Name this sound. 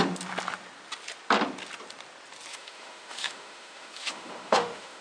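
knocks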